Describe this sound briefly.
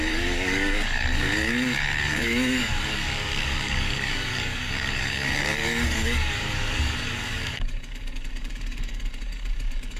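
KTM 300 XC-W two-stroke dirt bike engine revving up and down repeatedly as it is ridden along a trail.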